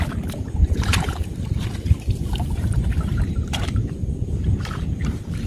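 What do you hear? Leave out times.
A wet cast net lifted and gathered in shallow lagoon water: several short splashes and drips of water running off the mesh. A steady low rumble of wind on the microphone runs under it.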